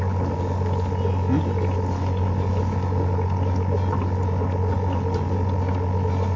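Steady low motor hum with a few fixed tones, unchanging throughout, from the fishing boat's motor running.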